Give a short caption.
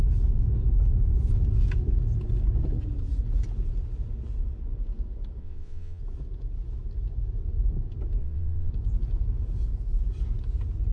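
Inside a car's cabin: steady low engine and road rumble while driving slowly.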